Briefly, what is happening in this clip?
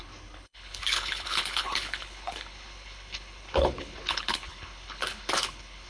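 Scattered light clicks and taps over a low steady hum.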